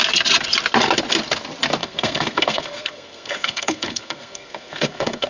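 Irregular clicks, taps and knocks of a sheet-metal electrical panel box and its stiff service cables being handled and set against a wall.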